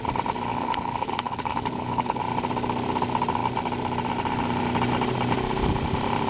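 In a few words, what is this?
model boat engine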